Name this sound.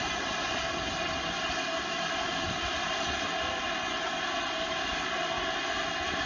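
steam locomotive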